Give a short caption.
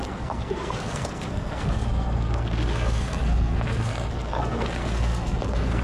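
Kayak paddle strokes dipping and splashing in the water, with wind rumbling on the microphone.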